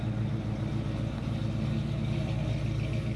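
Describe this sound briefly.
1968 Ford F100's 351 Cleveland V8 with a Holley 750 double-pumper carburettor, running loud and steady at low speed as the truck drives slowly past.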